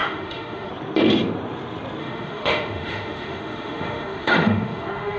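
Cookware clanking: four sharp knocks with a short metallic ring, the last a half, about four and a half seconds in, as a glass pot lid is set down onto an aluminium cooking pot.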